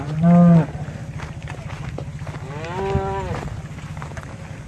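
Cattle mooing as a herd is driven past: three long calls, a few seconds apart, each rising and then falling in pitch.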